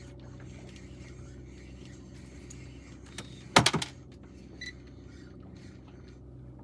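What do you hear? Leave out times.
Boat's outboard motor idling with a steady low hum.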